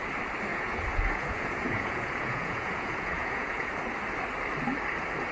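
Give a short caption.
Shallow rocky river running over stones in a steady rush of water.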